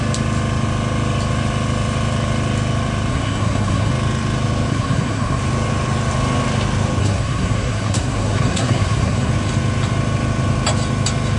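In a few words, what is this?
generator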